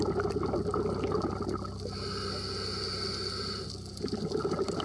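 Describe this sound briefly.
Scuba diver breathing through a regulator underwater: a thin hiss on each inhale.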